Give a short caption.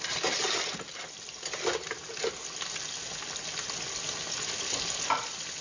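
Flour-dredged grey snapper steaks frying in about an inch of hot oil, a steady dense sizzle.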